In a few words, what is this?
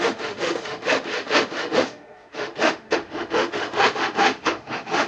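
hand saw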